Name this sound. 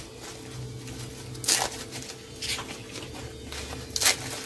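tomatillo husks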